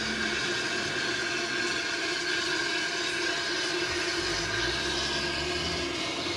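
Liquid nitrogen filling line running: a steady loud hiss of cold nitrogen gas and vapour venting around the frosted transfer hose and dewar, with constant machine-like tones through it. A low hum comes in about four and a half seconds in.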